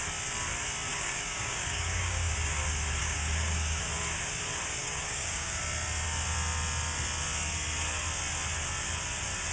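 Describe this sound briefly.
Electric horse clippers buzzing steadily as they trim the mane hair of a horse's bridle path.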